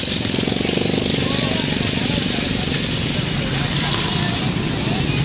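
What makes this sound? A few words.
traffic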